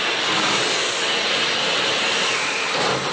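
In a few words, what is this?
steam train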